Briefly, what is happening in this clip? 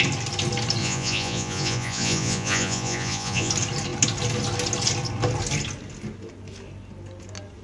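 Kitchen tap running into a stainless steel sink while soapy hands are rinsed under the stream, the water splashing over the hands.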